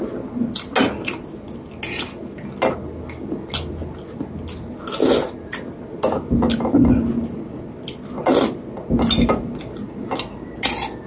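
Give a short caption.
A person eating beefsteak in sauce with a spoon, close to the microphone: chewing and mouth sounds, with the spoon clicking against the bowl and plate at irregular intervals.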